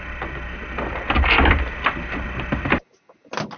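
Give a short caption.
Hand tools working loose the plastic dash of a Jeep Cherokee XJ, with a driver on a buried screw and trim being pulled free: scattered sharp clicks and knocks over a steady background noise.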